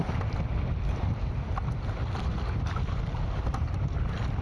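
Wind buffeting the microphone, a steady rushing noise heaviest in the low end, over the sea around a small outrigger fishing boat.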